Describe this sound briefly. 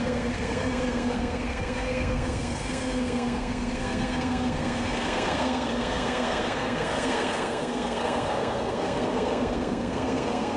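Container wagons of an intermodal freight train rolling past close by: a steady low drone under the clatter and rumble of wheels on rail, with harsher high hissing several times as the wagons go by.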